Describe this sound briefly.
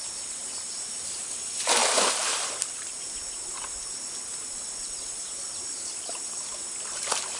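Steady high-pitched insect chorus over faint scattered ticks.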